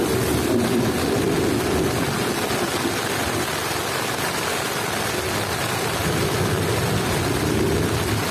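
Heavy rain drumming on a tent's fabric, heard from inside the tent as a steady, dense hiss with a low rumble beneath it.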